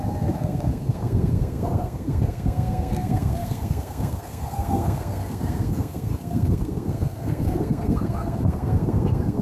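Wind rumbling on a handheld camera's microphone, with faint distant voices over it.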